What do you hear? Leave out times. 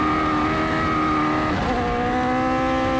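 Open-cockpit off-road buggy's engine under hard acceleration on a dirt hillclimb. Its pitch climbs.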